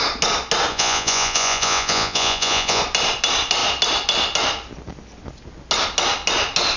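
Hammer blows on a sheet-steel patch piece held over a round bar in a bench vise, bending a curve into the metal: fast, even metallic ringing strikes, about four a second. The blows pause for about a second near five seconds in, then resume.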